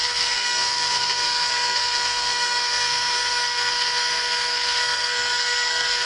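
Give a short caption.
CNC milling spindle running as a 6 mm two-flute HSS end mill takes a light 0.1 mm surfacing pass across a raw bronze block: a steady high whir.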